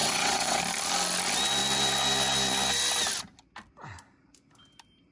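Milwaukee Fuel cordless electric ratchet running, backing out a T25 Torx bolt from an automatic transmission cooler line fitting. It runs steadily for about three and a half seconds, its pitch shifts about halfway through, and then it stops.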